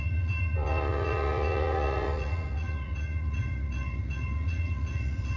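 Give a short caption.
CSX freight locomotive's air horn sounding a chord of several notes for a grade crossing.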